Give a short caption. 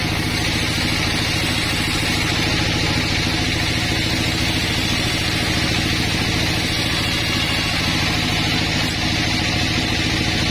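Band sawmill running steadily as its blade rips lengthwise through a pine log: a constant machine hum under a steady hiss of the saw in the wood.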